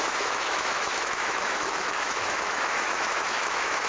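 Audience applauding steadily at the end of a live vocal performance with a Schrammel ensemble.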